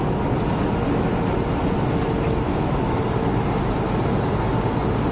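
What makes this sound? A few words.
truck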